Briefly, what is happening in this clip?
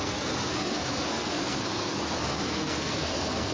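Swollen Yerres river in flood: fast, brown floodwater rushing past in a steady, continuous wash of turbulent water.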